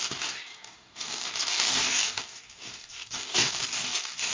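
Plastic packaging crinkling and cloth rustling as hands handle a packed suit, in uneven bursts.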